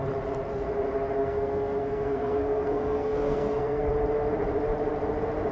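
Super73 RX electric bike's hub motor whining steadily under power, slowly rising in pitch, over a constant rush of wind and fat-tire road noise.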